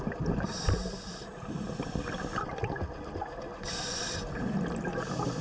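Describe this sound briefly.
Scuba diver breathing through a regulator underwater.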